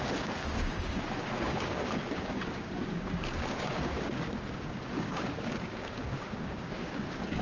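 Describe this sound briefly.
Small sea waves washing and lapping against rocks at the water's edge.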